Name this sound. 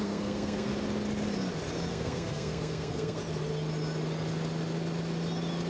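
motorcycle engine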